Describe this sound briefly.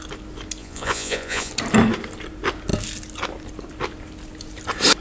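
Close-miked chewing and crunching of food eaten by hand, with many small irregular mouth clicks and a few louder ones.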